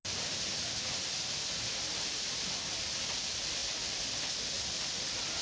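Waterfall sheeting over a rock face: a steady, hissing rush of falling water that cuts in just after the start.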